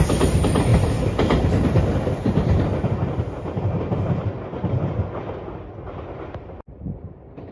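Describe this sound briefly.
A JR Shikoku 8000 series Shiokaze limited express electric train in Anpanman livery passes at speed.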